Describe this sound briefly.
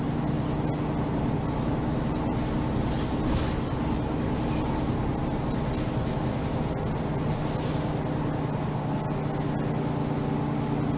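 Mercedes-Benz Citaro G articulated bus engine idling steadily while the bus stands at the stop.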